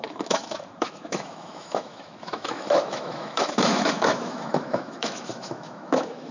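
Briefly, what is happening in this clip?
Skateboards on concrete: wheels rolling over the pavement, with many sharp clacks of boards popping, landing and slapping down throughout.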